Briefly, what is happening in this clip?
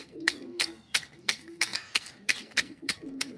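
A small hammer striking lumps of charcoal in an enamel pot, crushing them.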